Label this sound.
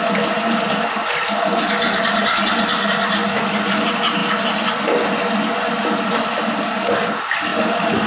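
water tap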